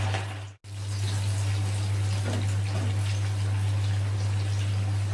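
Marinated pork pieces deep-frying in hot oil in a wok: a steady sizzle with fine crackles, over a steady low hum. The sound drops out completely for a moment just under half a second in.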